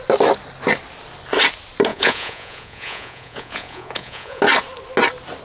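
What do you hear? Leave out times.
Rusted sheet-steel car-body pieces being dug and pulled by hand out of dirt and dry leaf litter: a string of irregular sharp crackles, scrapes and knocks.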